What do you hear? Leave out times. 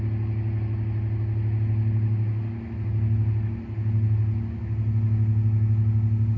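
Class 55 Deltic diesel locomotive Alycidon's twin Napier Deltic two-stroke engines idling with a loud, steady deep drone.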